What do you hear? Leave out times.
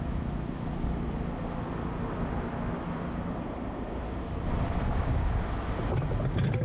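An engine running steadily.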